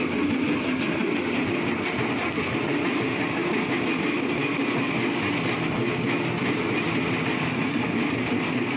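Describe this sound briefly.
JCB tracked excavator running under load while its crusher bucket rattles in a fast, continuous clatter, crushing broken rock into gravel.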